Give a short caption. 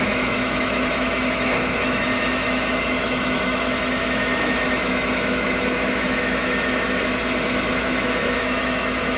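Milltronics Partner T-17 CNC lathe running, its spindle turning a bar while the tool cuts a stepped end on it: a steady machine whine and hum.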